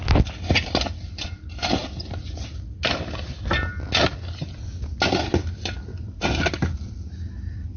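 Irregular clatter of hard objects being knocked and handled: a dozen or so sharp knocks and clinks, thinning out near the end.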